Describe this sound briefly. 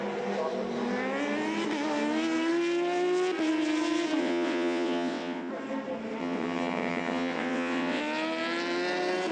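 Superbike racing motorcycle engines at high revs, the pitch climbing through the gears with sudden steps at each shift and falling away as the bikes brake, one after another, for the whole stretch.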